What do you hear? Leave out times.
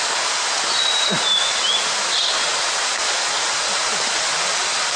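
Male blue-and-white flycatcher singing.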